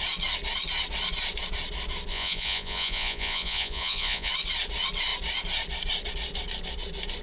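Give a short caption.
Hard HAP40-steel chef knife blade stroked quickly back and forth on a wet 120-grit Shapton Glass whetstone: a steady, gritty, rhythmic scraping as the edge is ground to raise a burr.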